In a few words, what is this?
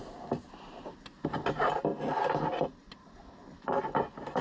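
spring launcher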